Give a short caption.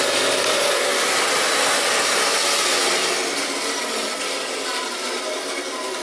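Delta 14-inch bandsaw running and ripping along a pencil line in a straight board, a test cut to find the blade's drift.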